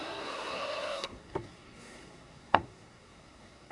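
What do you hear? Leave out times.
Cordless drill with a screw extractor bit biting into screw heads, its motor whine played back sped up, running in several bursts that step up and down in pitch. Between the runs come a few sharp clicks.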